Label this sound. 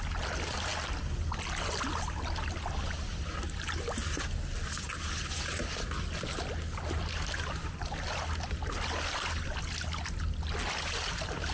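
kayak paddle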